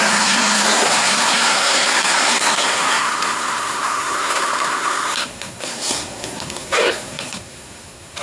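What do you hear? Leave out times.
LEGO Power Functions M-motor driving a model tram around plastic track, a steady whir with the wheels clicking and rattling along the rails.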